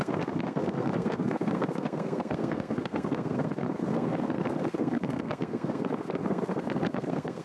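Wind buffeting a microphone mounted on the outside of a moving Mitsubishi Delica D5, mixed with tire noise on a rough lane, with many small ticks throughout.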